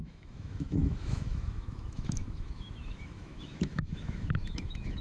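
A series of sharp knocks and thumps from handling on a bass boat, the loudest just after the start, over a low wind rumble on the microphone. A small bird chirps faintly in the second half.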